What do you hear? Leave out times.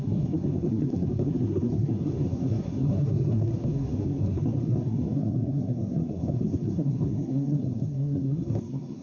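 A car driving, heard from a camera on its front grille: a steady rumble of engine, tyres and wind.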